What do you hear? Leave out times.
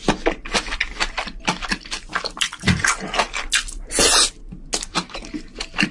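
Close-miked mouth sounds of a person eating Korean spicy braised seafood (haemul-jjim) with bean sprouts and rice: wet chewing with many short crunches and clicks.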